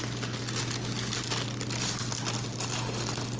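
Clear plastic packaging bags crinkling as they are handled, an irregular run of small crackles.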